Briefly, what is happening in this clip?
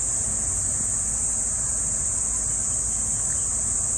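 A steady, high-pitched chorus of insects, shrill and unbroken.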